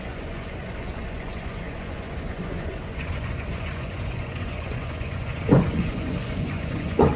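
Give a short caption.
Battered chicken thigh pieces deep-frying in a wok of hot oil.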